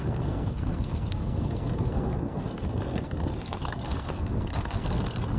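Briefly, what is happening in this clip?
Mountain bike ridden fast down dry dirt singletrack: wind buffeting the camera's microphone, over the tyres on the dirt and the bike rattling and knocking over bumps.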